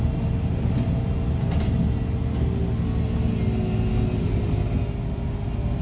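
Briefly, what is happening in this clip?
Cabin sound of a MAN NL223 city bus under way: its 220 hp MAN D0826 LUH12 six-cylinder diesel and ZF 5HP-500 automatic drivetrain running, a steady low rumble with faint steady tones above it.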